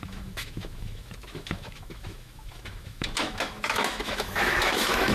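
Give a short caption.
Motorized Nerf blasters firing rapidly.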